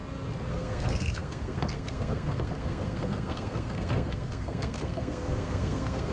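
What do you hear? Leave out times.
Caterpillar 335 excavator working steadily, its engine and hydraulics running under load.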